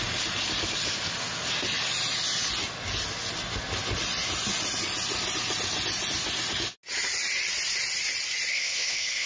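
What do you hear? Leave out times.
McCulloch 1385 canister steam cleaner hissing steadily as steam jets from its wand onto the truck's upholstery and trim.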